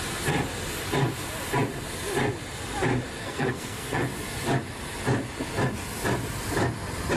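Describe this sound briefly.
LNWR Webb coal tank 0-6-2T steam locomotive No. 1054, a two-cylinder engine, pulling away under steam.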